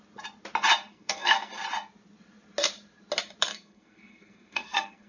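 Metal tongs clicking and scraping against a nonstick frying pan as wilted spinach is picked up and moved into a blender cup. A run of separate clicks and short scrapes, with a longer scrape about one and a half seconds in.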